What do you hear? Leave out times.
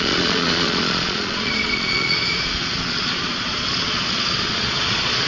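Roadside traffic with motorbikes.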